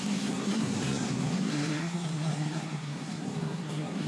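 Motocross dirt bikes running on a dirt track, engine pitch wavering up and down as the riders work the throttle.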